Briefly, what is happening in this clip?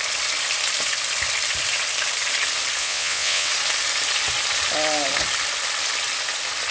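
Seasoned pieces of capitaine fish sizzling steadily in hot oil in a nonstick wok as more pieces are laid in with a slotted spatula.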